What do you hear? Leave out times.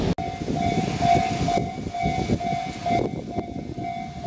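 A railway level-crossing warning bell rings in a steady, repeating rhythm while an electric train runs through the crossing. The train's passing noise.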